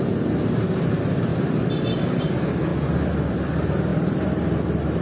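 Motorcycle engine running steadily while riding, heard close up from the handlebars as a loud, even low rumble mixed with road noise.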